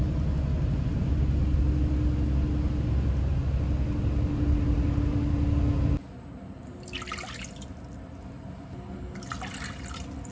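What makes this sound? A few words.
vehicle; cooking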